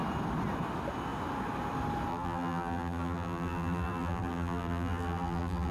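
Brushless electric motor and four-blade propeller of a small radio-controlled foam Spitfire model flying overhead. Its thin whine drifts slightly lower in pitch over a steady rushing noise.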